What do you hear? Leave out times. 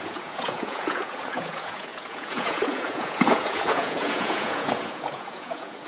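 Calm sea waves washing onto a shore.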